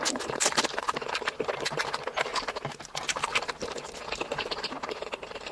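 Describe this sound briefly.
Close-miked eating sounds: wet chewing and many sharp mouth clicks, with fingers squishing and mixing rice and curry.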